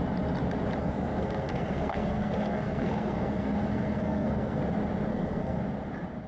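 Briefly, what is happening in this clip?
Steady low drone of ships' diesel engines on the river, with a constant hum.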